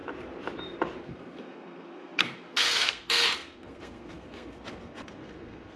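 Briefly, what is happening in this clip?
Power drill running in short bursts to drive the mounting screws of a bus bar into the wall.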